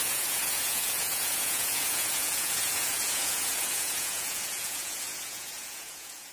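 Torrential monsoon rain: an even, steady hiss of heavy rain falling, which fades gradually away over the second half.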